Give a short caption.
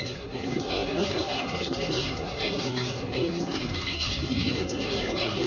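Birds in an aviary calling: repeated low, arching calls with dense, quick high twittering over them.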